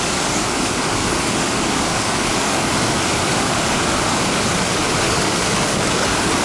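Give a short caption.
Mountain waterfall cascading over rocks in a narrow gorge: a loud, steady rush of water.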